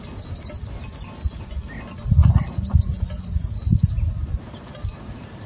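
Insects chirping in a fast, high-pitched pulsing trill, with a few dull low thumps in the middle.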